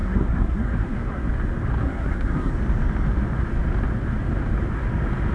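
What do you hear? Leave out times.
Steady low rumble of a Quest velomobile rolling along a wet road in the rain, heard from inside its shell under the closed hood.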